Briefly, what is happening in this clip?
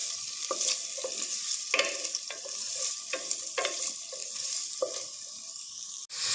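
Diced chicken frying in a nonstick pot: a light sizzle broken by short scraping knocks of a wooden spatula stirring against the pan.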